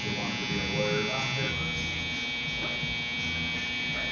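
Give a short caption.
Cordless hair trimmer buzzing steadily as it trims along a moustache.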